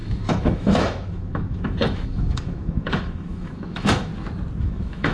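Aftermarket carbon fiber hood on an Infiniti G35 sedan being lowered and pressed down onto its latch. It gives a series of sharp knocks and clunks, the loudest about half a second in.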